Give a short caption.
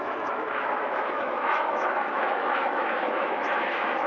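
Jet fighter engine noise as the aircraft climbs during a display.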